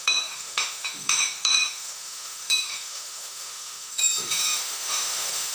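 A quick run of sharp, ringing clinks as spices are knocked out of a small dish into the pot. About four seconds in, a wooden spatula starts stirring onion-tomato masala frying in oil, with a steady sizzle.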